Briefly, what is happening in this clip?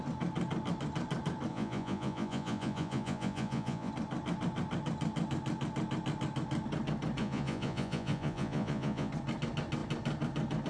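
Brother SE625 embroidery machine stitching a design.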